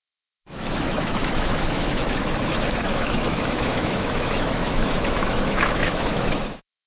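Running water, a steady rushing noise that starts abruptly about half a second in and cuts off suddenly about a second before the end.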